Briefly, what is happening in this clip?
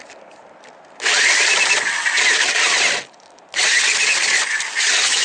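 Electric drill spinning a homemade sandpaper disc that grinds against the hard cured epoxy of a fibreglass-covered boat hull.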